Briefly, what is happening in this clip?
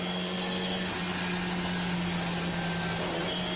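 MGA's four-cylinder engine at racing speed, heard from inside its cockpit. The pitch climbs slowly and drops back several times with gear changes and lifts.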